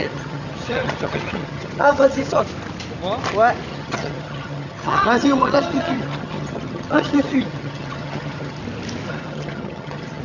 Marseille, Frankreich - Marseille, near Quai Marcel Pagnol - Baignade interdite
Marseille, near Quai Marcel Pagnol - Baignade interdite.
[Hi-MD-recorder Sony MZ-NH900, Beyerdynamic MCE 82]